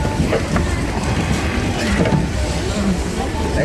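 Outdoor background at a busy skating rink: a steady low rumble with faint, brief snatches of people's voices nearby.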